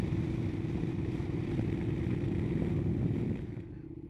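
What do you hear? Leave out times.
Honda NC750X DCT's parallel-twin engine running at a steady pace, mixed with wind and road noise.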